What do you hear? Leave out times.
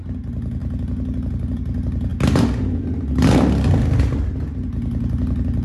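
Triumph Speed Twin 1200's parallel-twin engine, running through an aftermarket Motone Nautilus exhaust with the baffles removed.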